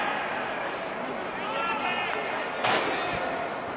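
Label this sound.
baseball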